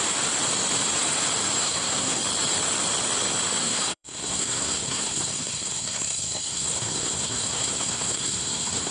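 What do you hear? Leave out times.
Handheld electric angle grinders cutting carved stone lattice panels: a loud, steady high whine over a grinding hiss.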